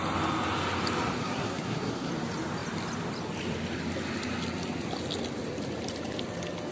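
River water flowing, a steady rushing noise.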